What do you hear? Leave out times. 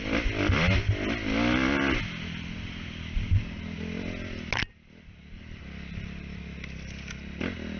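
Dirt bike engine revving up and down over and over as it is ridden hard around an enduro course, with knocks and clatter from the bike.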